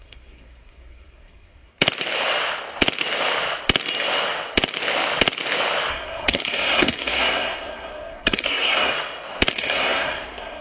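Full-auto Colt M16 with a 9mm upper firing a long string of rapid bursts, starting about two seconds in and stopping near the end: a dense crackle of fast shots broken by sharp louder cracks. Brief high ringing tones mark hits on steel targets.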